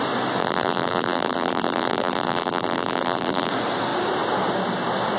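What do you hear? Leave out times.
A congregation praying aloud all at once, many voices blending into a steady, even wash of sound with no single voice standing out.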